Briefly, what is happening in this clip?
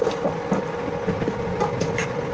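Shrimp paste sautéing in a stainless steel pan on a portable electric cooktop: a steady hum from the cooker with scattered sharp pops and clicks from the sputtering paste and a wooden spoon stirring against the pan.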